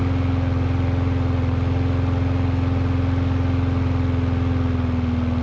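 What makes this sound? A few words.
lawn mower engine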